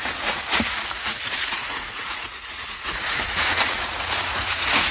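Crinkly packaging rustling and crackling steadily as a small gift is unwrapped by hand.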